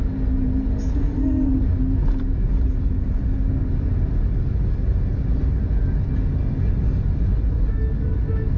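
Steady low rumble of a car driving slowly, its road and engine noise heard from inside the cabin.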